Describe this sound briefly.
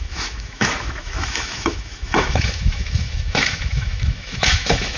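A machete chopping into a thin tree trunk.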